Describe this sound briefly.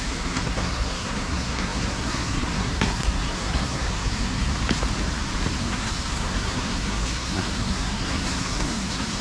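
Wind rumbling on the microphone, with scattered light clicks of footsteps on a tarmac path.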